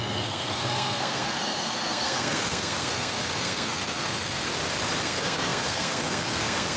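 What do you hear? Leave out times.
Model jet turbine in a BVM Super Bandit running on the ground during an engine test run.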